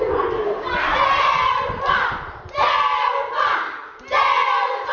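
A group of schoolchildren chanting and shouting in unison, in several loud bursts with brief breaks between them.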